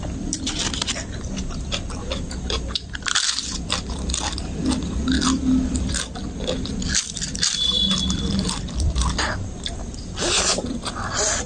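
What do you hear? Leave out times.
Close-miked eating sounds: chewing and biting rice and curry eaten by hand, with repeated crisp crunches of papad.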